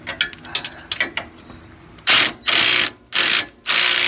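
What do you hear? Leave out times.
Cordless impact wrench hammering a suspension bolt tight on a newly installed rear strut. Some light metal clinks of wrenches come first.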